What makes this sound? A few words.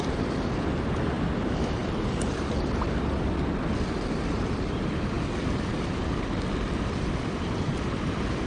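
wind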